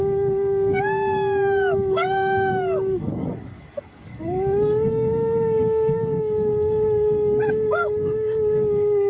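Six-week-old German Shepherd puppies howling along with a person. A low, steady howl is held for several seconds, breaks off about two and a half seconds in, and is taken up again. The puppies' higher howls rise and fall over it, twice early on and once more near the end.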